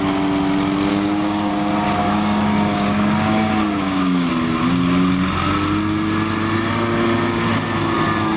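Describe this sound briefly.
Massey Ferguson 5445 tractor engine running under load while driving front and rear mulchers, with a steady haze of machine noise over the engine note.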